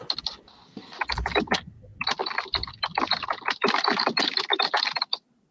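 Typing on a computer keyboard: a fast run of key clicks that builds up after about a second, is densest in the middle and stops a little after five seconds, with a few more keystrokes near the end.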